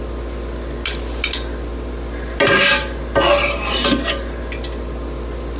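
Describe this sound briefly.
A metal spoon and a plastic spatula knock and scrape against a pan while seafood is served, in scattered short clinks and scrapes over a steady faint hum.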